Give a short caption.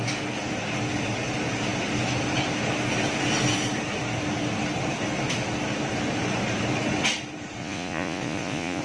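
A steady, loud mechanical roar with a low hum running under it, and a few scattered clicks and knocks.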